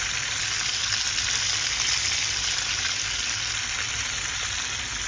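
Flour-and-breadcrumb-coated chicken wings deep-frying in hot oil: a steady sizzle with faint crackles, over a low hum.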